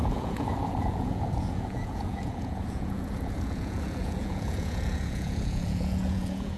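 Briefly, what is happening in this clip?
A motor engine running close by.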